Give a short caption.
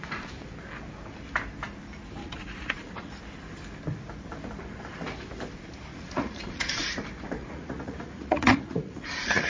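Meeting-room background noise.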